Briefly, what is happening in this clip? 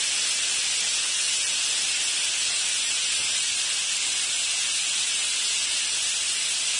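Pressure cooker whistle valve venting steam in a loud, steady hiss, the cooker at full pressure.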